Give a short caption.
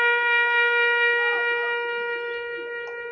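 A trumpet holding one long note, the closing note of a solemn call played for a minute of silence.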